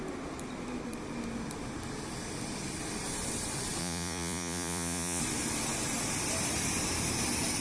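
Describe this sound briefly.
EP2K electric locomotive hauling a passenger train as it arrives at the platform, growing louder as it draws close and passes.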